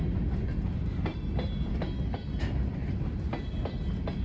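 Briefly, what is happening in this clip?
Freight train cars rolling past, with a steady low rumble and the irregular clicking of wheels over rail joints.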